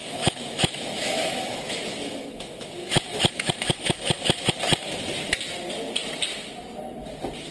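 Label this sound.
game gun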